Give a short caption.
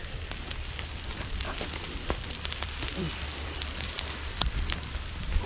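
Wood fire embers crackling, with a faint steady hiss and scattered sharp pops as clams cook in a shell on the coals.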